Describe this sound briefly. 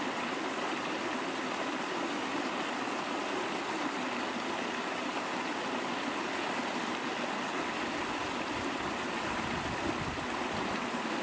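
Small rocky stream running and splashing over stones in a steady rush of water.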